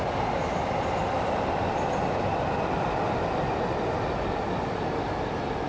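A train running past on the rails: a steady rumble that is loudest early on and eases off toward the end.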